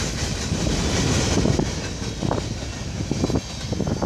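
Freight train cars rolling past at close range: a steady low rumble of steel wheels on the rails, with a few sharp knocks in the second half.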